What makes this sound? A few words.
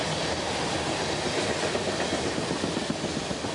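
freight train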